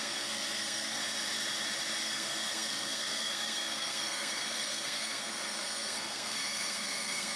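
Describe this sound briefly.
Laguna woodworking bandsaw running and cutting a curve through a wooden blank, a steady machine hum with the hiss of the blade in the wood.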